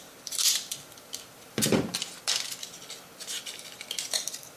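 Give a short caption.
Small plastic parts and wires of a PO-80 Record Factory kit being handled and fitted.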